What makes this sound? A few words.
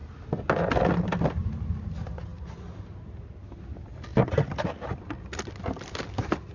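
plastic packaging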